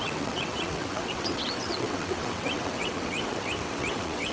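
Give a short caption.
River water running steadily, with small birds chirping over it in quick runs of short chirps and a few brief whistled notes.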